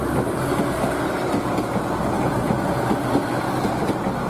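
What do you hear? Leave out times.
KAI Kereta Inspeksi 4 inspection train passing close by.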